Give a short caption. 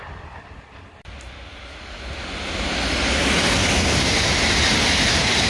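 E7-series Shinkansen passing through a station at speed, a loud rushing noise that fades away.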